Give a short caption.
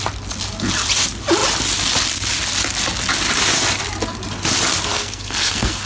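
Black plastic bag and brown packing wrap being crumpled and pulled off cardboard boxes.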